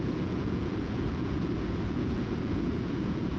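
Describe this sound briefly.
Steady rush of a rocky mountain river's rapids, heaviest in the low end.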